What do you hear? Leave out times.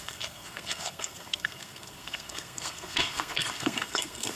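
A squeaky dog toy squeezed in quick pumps.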